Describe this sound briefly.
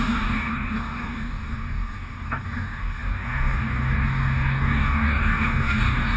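Road and wind noise from a moving Honda Civic, heard as a steady low rumble under a rushing hiss.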